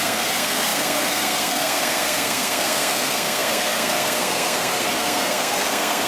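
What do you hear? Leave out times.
Steady roar of the Tad Somphamit waterfall, the Mekong's rapids rushing over rock.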